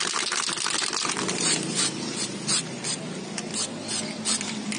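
Aerosol can of Pilox spray paint spraying in many short hissing bursts, close together at first and then about two or three a second.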